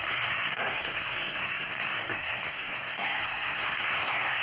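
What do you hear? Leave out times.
Sliced onions sizzling in hot mustard oil in an aluminium kadhai.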